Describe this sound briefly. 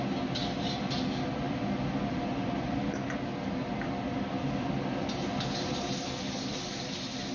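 A metal ladle clinks and scrapes repeatedly against a steel wok while food sizzles in hot oil.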